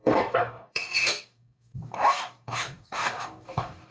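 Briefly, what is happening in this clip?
Chopped broccoli being scraped across a cutting board into a bowl: a sharp knock.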